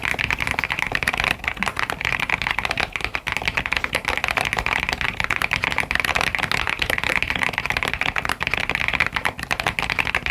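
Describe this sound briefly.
Fast, continuous typing on mechanical keyboards.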